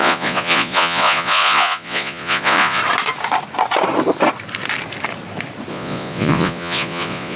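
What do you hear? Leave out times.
Small metal tin of fire-starting gear being handled and opened.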